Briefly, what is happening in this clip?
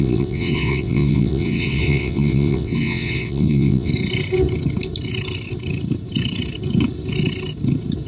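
Domestic cat purring continuously.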